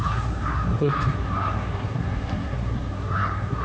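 A crow cawing in two short series: four calls in quick succession at the start, then two or three more near the end. A brief low sound comes about a second in.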